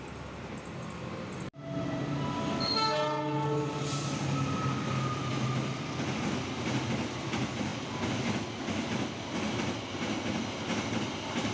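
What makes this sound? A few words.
train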